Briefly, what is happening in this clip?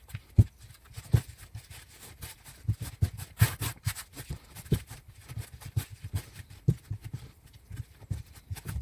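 Hands kneading bread dough on a silicone baking mat: irregular soft thumps and taps as the dough is pressed, folded and slapped down.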